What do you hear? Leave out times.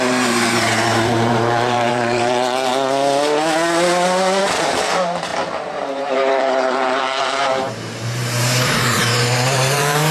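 Nissan Micra N5 rally car's engine at full throttle, its note climbing through the gears and dropping at each shift or lift, over several hard runs.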